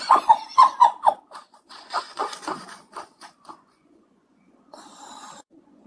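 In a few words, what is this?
snoring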